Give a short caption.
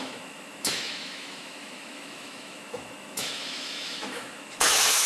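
Automated torque-converter hub welding machine: three short hissing bursts as it cycles into position.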